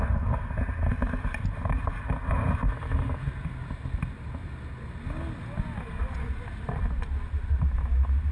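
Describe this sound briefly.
Wind rushing over an action camera's microphone in paragliding flight, a steady low rumble.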